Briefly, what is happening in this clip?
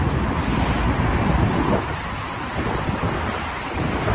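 Street traffic on a rain-wet avenue.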